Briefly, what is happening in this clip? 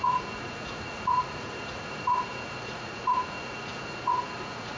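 Countdown leader beeps.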